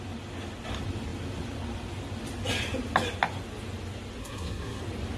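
A few sharp knocks and a short scrape of a kitchen knife working chicken on a plastic cutting board, clustered about two and a half seconds in, over a steady low hum.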